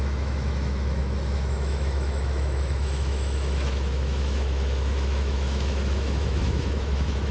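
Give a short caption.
Trailer-mounted leaf vacuum loader running at full power, its engine and suction fan making a loud, steady drone with a deep hum as the hose sucks up a pile of dry leaves.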